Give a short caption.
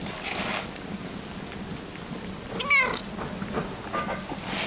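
Domestic cats meowing.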